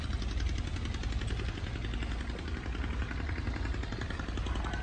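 An engine running steadily with a fast, even pulse over a deep rumble.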